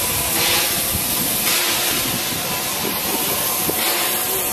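Steam locomotive 77.28, an ÖBB class 77 tank engine, hissing steam, steady with two stronger surges, about a second in and again near the end.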